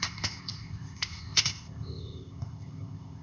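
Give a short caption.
Scattered sharp clicks and knocks of a phone being handled while walking, over a low background rumble.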